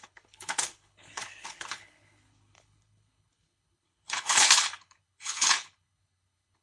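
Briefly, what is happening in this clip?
Knocks and clattering of a metal combat robot's chassis being handled, propped against a lifter arm and set down on concrete.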